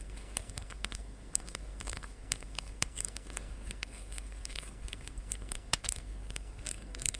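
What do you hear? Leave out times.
An unseen object scratched and handled close to the microphone: a dense run of irregular crackly scratches and clicks.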